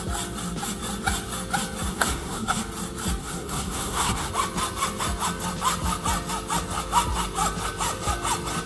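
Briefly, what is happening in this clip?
Hand saw cutting with rapid, even back-and-forth strokes, with a squeaky scrape on the strokes.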